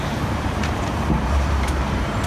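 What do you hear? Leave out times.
Busy city road traffic.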